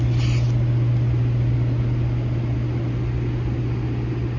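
2000-watt inverter running under heavy load, about 30 amps from two scooter battery packs in series: a steady low electrical hum with a fan-like whir. A brief hiss about half a second in.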